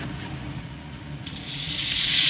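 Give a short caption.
Ground beef frying in hot oil in a nonstick wok.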